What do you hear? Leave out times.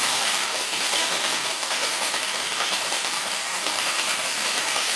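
Loaded freight train of covered goods wagons running past at speed close by: a steady, loud rush of steel wheels on rail with rattling.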